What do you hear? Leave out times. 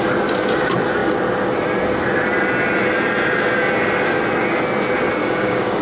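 Inside a four-wheel-drive vehicle creeping along a gravel lane: steady engine and road noise with a constant hum.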